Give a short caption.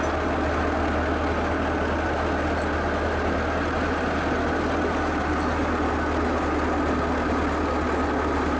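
Skid steer loader's engine running steadily at an even speed.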